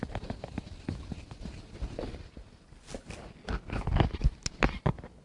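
A whiteboard eraser rubbing across a whiteboard, then a few footsteps from about two and a half seconds in.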